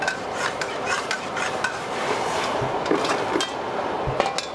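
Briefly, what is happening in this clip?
Metal spatula scraping and clanking against a steel wok.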